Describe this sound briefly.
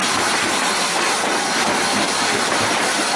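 Bulleid Merchant Navy class steam locomotive rolling slowly past with a steady hiss of steam.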